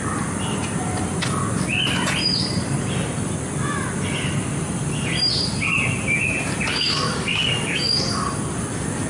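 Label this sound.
bird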